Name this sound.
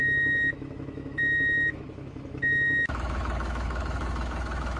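reversing alarm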